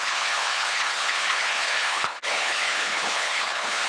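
Seasoned goat pieces sizzling loudly in caramelised brown sugar in a hot enamelled pot while being stirred with a spoon, the sugar browning the meat. A single knock sounds a little over two seconds in, and the sizzle drops out for a moment right after it.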